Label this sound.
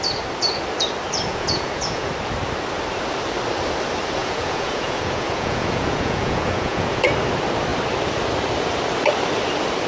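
bird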